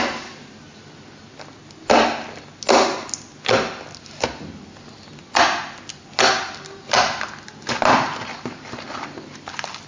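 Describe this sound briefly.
Fluffy dish-soap slime being poked, pressed and stretched by hand: a long series of sharp wet pops and clicks, single or in quick clusters, with a few longer crackling stretches.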